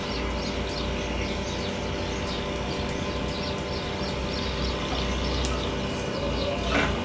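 Steady background ambience with a low hum and a regular run of high chirps, about three a second, and a brief falling sound near the end.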